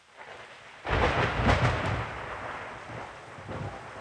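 A deep rumble like thunder that starts suddenly about a second in and dies away over a couple of seconds, with a smaller swell near the end.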